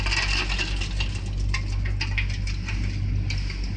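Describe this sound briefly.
Motor-driven stirrer of a fried bean and peanut batch frying machine running, with a steady low motor hum and a continuous rattle of fried beans being turned against the perforated steel basket.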